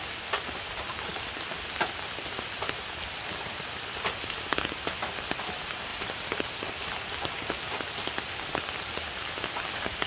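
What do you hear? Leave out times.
Steady rain falling, with many individual drops ticking irregularly on nearby surfaces.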